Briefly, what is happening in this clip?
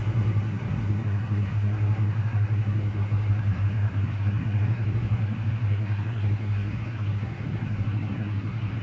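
Zero-turn mowers' engines running steadily while mowing at a distance, a continuous hum.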